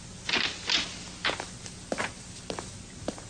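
Footsteps of a woman walking, about six steps roughly half a second apart, the first two loudest.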